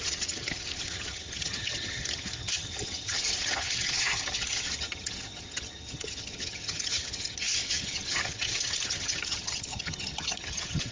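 A sheep tearing at and chewing dry straw and weeds, heard as a scattered, irregular crackling and rustling.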